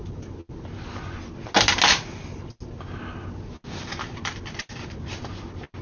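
Handling noise from fly tying by hand: one short, loud, scratchy rustle about one and a half seconds in, then a few faint clicks and small rustles.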